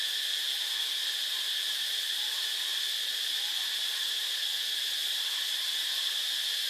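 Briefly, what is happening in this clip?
Steady high-pitched hiss with a whining edge.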